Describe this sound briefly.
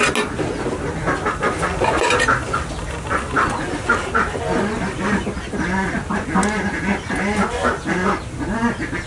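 Domestic poultry, ducks and chickens, calling again and again.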